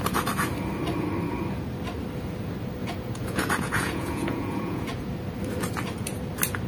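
Small knife blade slicing through a soft clay log and scraping on floor tile: faint scratches and short clicks in three clusters, one near the start, one around the middle and one near the end.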